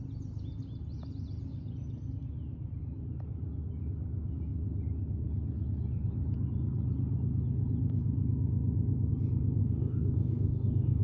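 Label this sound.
engine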